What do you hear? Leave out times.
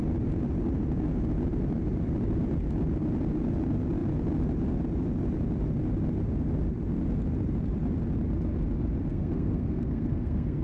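Aircraft engines running steadily, heard from inside the cabin in flight: a loud, unbroken, low-pitched noise with a faint hum.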